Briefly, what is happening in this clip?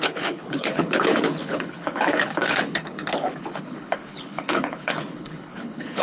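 Metal clicks, clinks and rattles of pliers working the coil burner elements and hardware of an old electric stove, in irregular bursts.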